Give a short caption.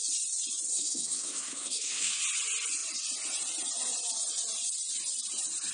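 A steady high hiss, with a faint uneven low flutter underneath.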